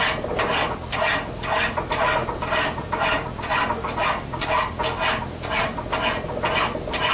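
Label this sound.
hand file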